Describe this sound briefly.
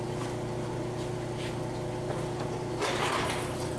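Steady electric motor hum, like a fan running, with a few sharp clicks and knocks from handling.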